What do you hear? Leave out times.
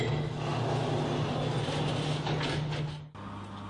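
Platform glass elevator: a steady machine hum.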